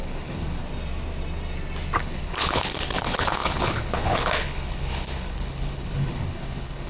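Plastic packaging crinkling in a burst of about two seconds, starting around two and a half seconds in, as a hand reaches into it and pulls a necklace out.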